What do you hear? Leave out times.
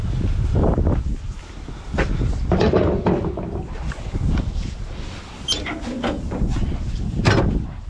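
Steel concrete-pump hose clamps being picked up and clanking against each other, heard as scattered, irregular knocks over a low rumble.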